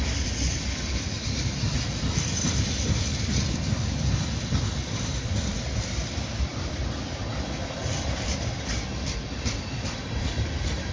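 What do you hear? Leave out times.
Railway tank cars of a long freight train rolling past: a steady low rumble of steel wheels on rail.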